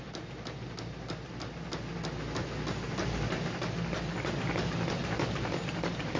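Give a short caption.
Carton folder-gluer running with a steady mechanical hum and a fast, regular clatter as its belts carry carton blanks through.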